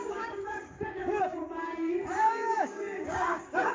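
A group of men shouting and chanting together for a Muharram folk dance, their long calls rising and falling in pitch, the loudest about two and a half seconds in and again just before the end.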